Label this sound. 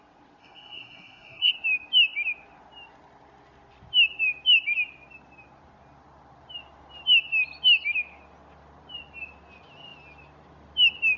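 bullfinch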